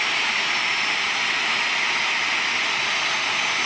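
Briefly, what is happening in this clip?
A twin-engine jet airliner's engines running during a ground engine run-up: a loud, steady rush with a high whine.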